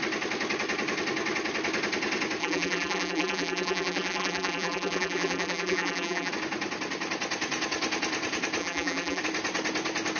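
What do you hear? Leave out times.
Tractor diesel engine running steadily close by, a rapid, even chatter of firing pulses, as it drives the hydraulics that tip the trolley.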